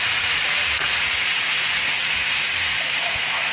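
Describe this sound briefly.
A watery paste of chili and turmeric powder sizzling loudly in hot oil with fried cumin seeds in a frying pan, stirred with a steel spatula that knocks against the pan now and then.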